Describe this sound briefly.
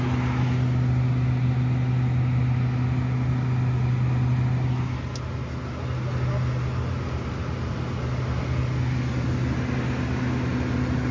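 Steady drone of a King Air F90's twin turboprop engines and propellers in flight, heard from inside the cabin, with a strong low propeller hum.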